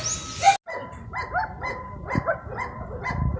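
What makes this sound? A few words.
dog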